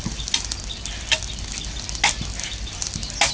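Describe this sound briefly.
A small fire of dry bamboo leaves and twigs crackles with scattered sharp pops, over faint repeated bird chirps.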